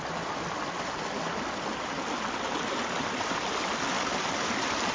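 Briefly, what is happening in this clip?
Seawater surging and rushing in a steady foaming wash over shoreline rocks.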